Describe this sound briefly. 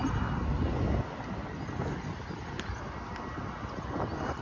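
Outdoor ambience: wind buffeting a phone microphone over a low, uneven rumble.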